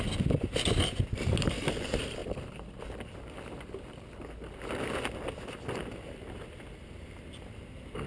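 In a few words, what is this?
tarp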